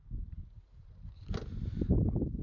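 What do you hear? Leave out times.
Wind buffeting and handling rumble on a handheld camera's microphone, coming and going in uneven gusts.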